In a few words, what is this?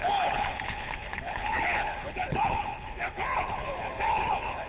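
football players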